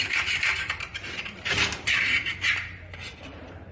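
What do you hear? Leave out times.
Rubbing and scraping strokes by hand on the metal underside of a Sulzer marine engine's cylinder head, as the face around the bores is wiped down before fitting.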